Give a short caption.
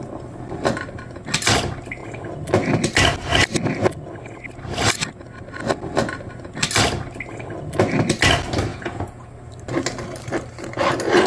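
Die-cast metal toy cars being pushed across a tabletop and knocked together: irregular clicks, clacks and short scraping rolls of the wheels.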